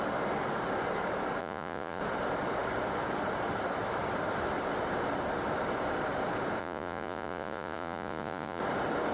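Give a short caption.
Class 90 electric locomotive hauling a container freight train past with a steady, loud rolling rumble. After the locomotive passes, a steady drone grows in and the sound gets a little louder as the loaded container wagons roll by.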